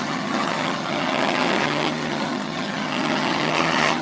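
Demolition derby car engines revving up and down, more than one at a time, the pitch rising and falling every second or so. A short louder burst of noise comes about four seconds in.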